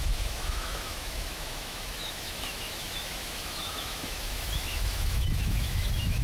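Small birds twittering in short, high chirps over a low rumble, which fades in the middle and comes back near the end.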